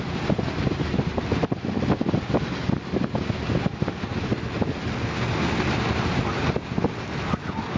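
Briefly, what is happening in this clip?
Steady road and engine noise from inside a vehicle cruising at highway speed, with wind noise over it.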